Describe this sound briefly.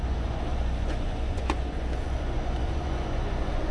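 A 75-ton rotator tow truck's diesel engine idling steadily.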